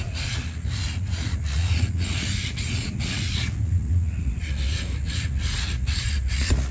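Fine steel wool scrubbing the rusty inside of a small-engine carburetor float bowl: faint, quick scratchy strokes, about three a second, with a short pause partway through.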